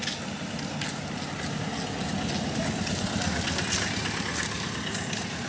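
Engine of a small white van running as it drives up and passes close by, its low rumble growing louder toward the middle as it goes past.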